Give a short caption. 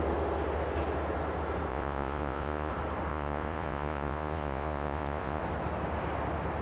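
Three GE ES44 diesel-electric freight locomotives, with V12 engines, approach under power with a steady low diesel rumble and rail noise.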